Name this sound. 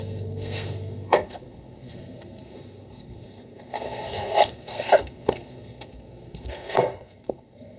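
sizzling pot, knife chopping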